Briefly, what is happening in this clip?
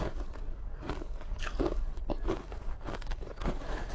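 Close-miked biting and chewing of frozen ice coated in matcha and milk powder: a dense, continuous run of crisp crunches.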